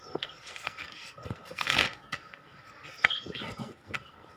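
Paper notebook pages being turned and handled: scattered rustles and flaps, with the loudest rustle about two seconds in and a sharp tap a little after three seconds.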